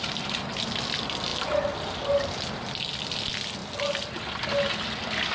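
Seat belt webbing being swished and plunged by hand in a bucket of rinse water: continuous splashing and sloshing.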